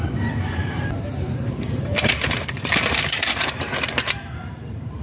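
A rooster crowing once, about two seconds in, for about two seconds.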